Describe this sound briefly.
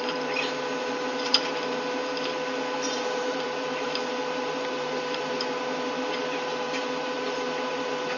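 Light clicks and handling noises from plastic ink dampers and tubes being worked on inside a DTF printer.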